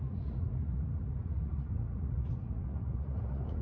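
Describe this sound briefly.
Steady low rumble of a Kintetsu 80000 series 'Hinotori' limited express train running at speed, heard from inside the passenger cabin, with faint clicks from the wheels on the track.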